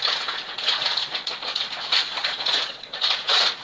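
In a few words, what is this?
wrapping paper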